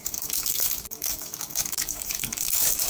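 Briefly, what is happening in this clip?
Foil Pokémon booster pack being torn open, its wrapper crinkling and crackling in the hands.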